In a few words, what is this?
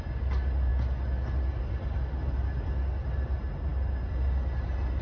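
train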